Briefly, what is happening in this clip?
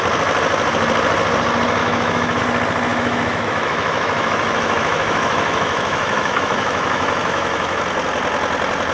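Vladimirets T-25 tractor's two-cylinder air-cooled diesel engine running steadily.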